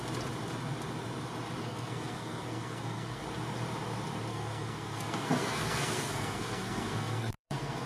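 Off-road 4x4 driving at steady speed: engine drone with tyre and body noise, joined about five and a half seconds in by a brief rush of hiss. The sound cuts out for a moment near the end.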